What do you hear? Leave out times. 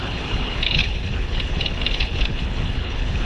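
Wind buffeting the microphone of a camera on a moving bicycle, over the noise of road traffic alongside.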